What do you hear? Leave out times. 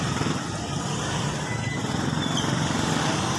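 Street traffic.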